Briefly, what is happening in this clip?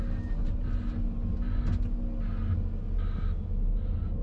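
Heavy diesel machinery running steadily.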